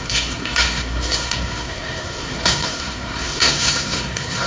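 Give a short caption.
Plastic bubble wrap crinkling and rustling as it is pulled and snipped off an electric scooter's handlebar, with several sharp clicks.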